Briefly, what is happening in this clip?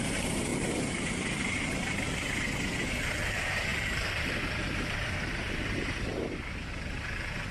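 Road traffic: steady rumble of car engines and tyres.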